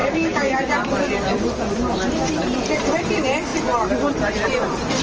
bratislava, market at zilinska street - market atmosphere VI